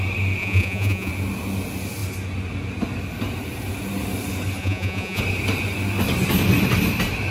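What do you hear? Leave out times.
E235-1000 series electric commuter train pulling out along the platform.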